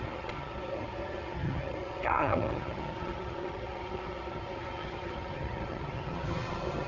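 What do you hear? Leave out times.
Steady hum of a hovering camera drone's propellers, with several even pitches held throughout.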